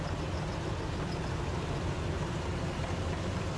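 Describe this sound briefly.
Kubota DC-105X combine harvester working a rice crop: its diesel engine and threshing machinery run as a steady low drone, with faint steady whining tones above it.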